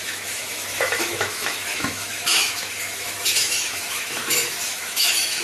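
An aluminium pressure cooker's lid is set on the pot and twisted shut by its handle, giving a series of sharp metal clanks and scrapes over a steady low hum.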